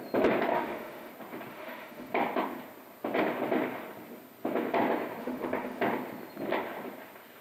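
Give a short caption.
Fireworks going off outside and heard from inside a house: a continuous, irregular barrage of bangs and crackling reports, each with a short rumbling tail.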